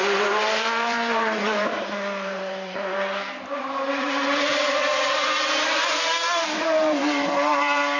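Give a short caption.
Race car engine at full throttle, its pitch climbing hard through each gear and dropping on shifts and lifts, over and over, as a competition car drives up a hill climb course.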